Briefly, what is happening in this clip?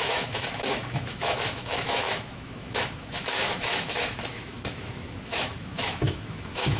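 A plastic speedcube turned rapidly by hand during a solve: a fast, uneven stream of clicks and clacks as its layers snap round.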